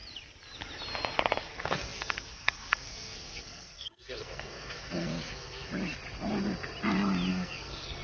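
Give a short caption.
Dogs growling in short, repeated bursts while an adult dog and a puppy play-fight.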